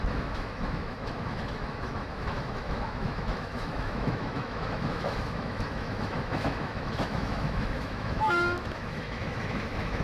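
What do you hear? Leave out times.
Passenger train running at speed, heard from a coach window: a steady rushing rumble with the clatter of wheels on the track.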